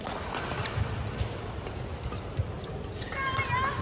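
Badminton rally: sharp cracks of rackets striking the shuttlecock, two in quick succession about a quarter second in and another near three and a half seconds, over low thuds of footfalls on the court. Shoes squeak on the court mat near the end.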